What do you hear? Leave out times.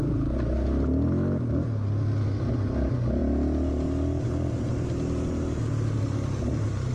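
ATV engine running at low speed on a muddy trail, its pitch rising and falling with the throttle.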